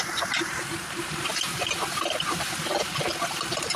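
Tomato masala sizzling and spitting in a hot wok, with many small irregular pops, while a spatula stirs and scrapes it against the pan.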